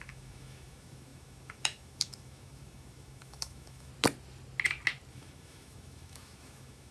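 Short sharp clicks from two gold lipstick tubes being handled and their caps pulled off: about six clicks spread over a few seconds, the loudest a little past the middle, over a faint steady hum.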